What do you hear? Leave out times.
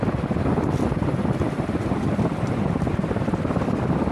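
Encon Crompton Greaves Princess ceiling fan running at speed, its blades pushing air so that the downdraft hits the microphone as a loud, steady rushing noise. The air noise drowns out any motor hum.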